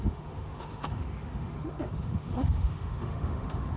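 Outdoor street ambience: a steady low rumble of wind on the microphone and passing traffic, with a few faint, short rising chirps.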